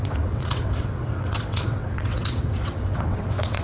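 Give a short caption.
Slime being stretched and pressed by hand against a plastic tabletop, giving a string of short sticky clicks and pops.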